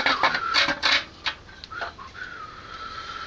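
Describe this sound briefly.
Clicks, knocks and rattles from a plastic radio-controlled truck model being handled.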